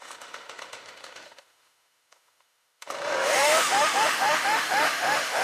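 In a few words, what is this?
chainsaw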